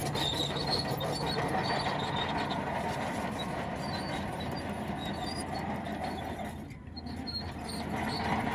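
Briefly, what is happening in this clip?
Crawler bulldozer working: its diesel engine running under load while the steel tracks squeal and clank, with two brief lulls.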